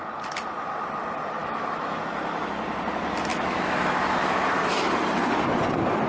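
Vintage London Transport double-decker bus's diesel engine running as the bus drives past close by, growing louder to a peak about four and a half seconds in, then fading.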